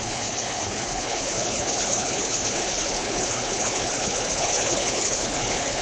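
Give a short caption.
Jet engine and air noise heard from inside the cockpit of a Blue Angels F/A-18 Hornet in flight, its twin General Electric F404 turbofans running: a steady, loud rushing noise with a high whine that shifts in pitch now and then.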